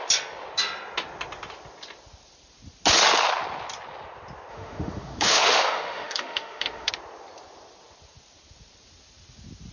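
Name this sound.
pistol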